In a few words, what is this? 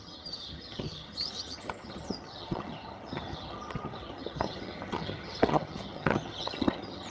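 footsteps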